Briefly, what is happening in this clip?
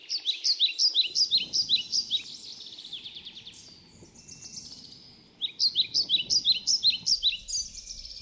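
A songbird singing.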